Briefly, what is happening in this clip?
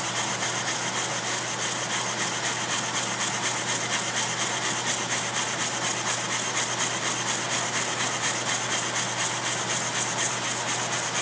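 Small model steam mill engine running steadily, giving a quick, even train of exhaust puffs with each stroke of its piston.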